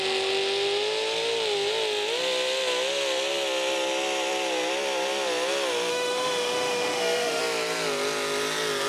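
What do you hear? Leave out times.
Supercharged engine of a 4WD pulling truck running flat out under the load of the sled, a loud high-revving scream that cuts in abruptly.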